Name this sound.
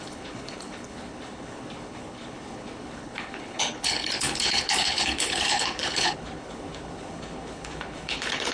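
dishes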